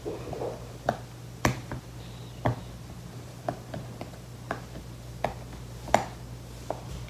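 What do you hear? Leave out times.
Silicone pop-it fidget toy having its bubbles pressed through one at a time.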